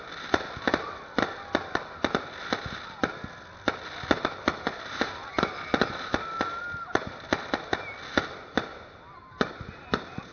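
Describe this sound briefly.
Aerial fireworks going off in a rapid, irregular series of sharp bangs, pops and crackles.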